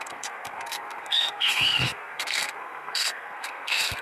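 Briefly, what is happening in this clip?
Birds calling outdoors.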